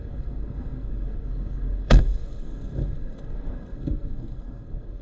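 Low road and engine rumble heard from inside a moving car, with one sharp, loud bang about two seconds in. A burst of TV-static noise starts at the very end.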